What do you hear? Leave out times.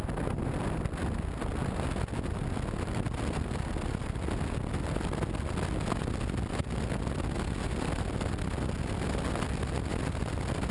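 Steady wind buffeting the microphone of a camera on a moving motorcycle, with the bike's engine running underneath at a constant pace.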